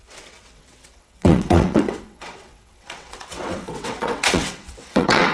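Cling film pulled off its roll and stretched over a glass mixing bowl, rustling and crackling, with two loud thumps about one and a half seconds in.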